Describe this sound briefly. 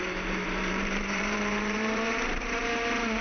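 Kawasaki ZX-10R inline-four sport-bike engine running at track speed under wind rush.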